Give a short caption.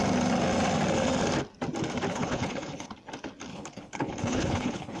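Domestic sewing machine stitching through fabric in stop-start runs.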